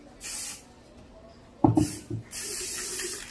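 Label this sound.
spray can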